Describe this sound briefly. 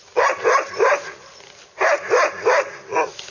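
Sled dogs barking in four quick runs of three to five barks each.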